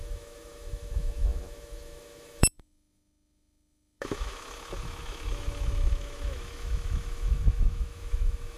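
Low, uneven rumble of outdoor background noise with a faint steady hum. About two and a half seconds in, a click is followed by about a second and a half of dead silence, then the rumble resumes.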